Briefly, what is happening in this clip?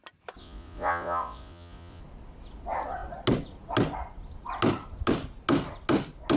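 A wooden mallet striking a chisel, chopping into a block of reclaimed timber.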